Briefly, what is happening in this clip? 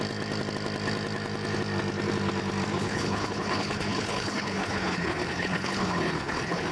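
Fan-cooled 250 cc two-stroke engine of a 1957 IRUS U54/II single-axle tractor running.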